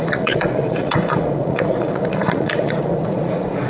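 About a dozen light, sharp clicks and taps, irregularly spaced, over a quiet room background.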